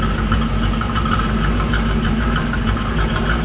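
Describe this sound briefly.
Stock 1985 Camaro IROC-Z's LG4 305 V8, with its Quadrajet four-barrel carburettor, idling cold, heard at the exhaust.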